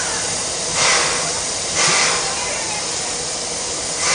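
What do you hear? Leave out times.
Narrow-gauge NA class steam tank locomotive standing with steam up: a steady hiss of escaping steam.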